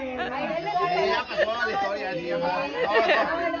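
Several people talking over one another: lively group chatter with no single clear voice.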